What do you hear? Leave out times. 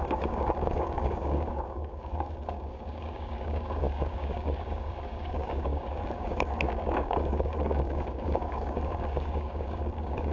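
Bicycle tyres rolling and crunching over a gravel trail, with many small clicks and rattles from the bike. A steady low rumble of wind runs under it on the bike-mounted camera's microphone.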